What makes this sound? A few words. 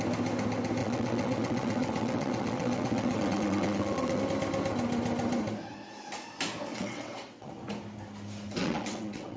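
embroidery machine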